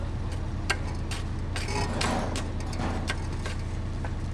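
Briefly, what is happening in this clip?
Mini excavator's diesel engine running with a steady low hum.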